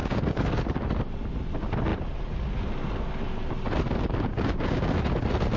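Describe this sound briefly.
Heavy wind buffeting on the microphone at track speed, with an Audi RS3's turbocharged five-cylinder engine faintly heard underneath, its pitch rising and falling as the car accelerates and slows.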